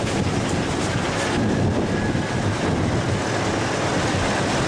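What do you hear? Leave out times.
Engine and road noise of a moving vehicle, heard from on board: a loud, steady rumble with hiss above it.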